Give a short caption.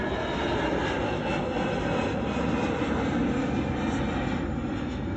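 Airbus A320 airliner's jet engines at climb thrust just after takeoff, a loud, steady jet noise as the plane passes overhead.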